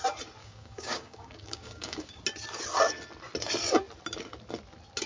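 A flat metal spatula stirring a crab curry in a large aluminium kadai, scraping and clinking against the pan in irregular strokes.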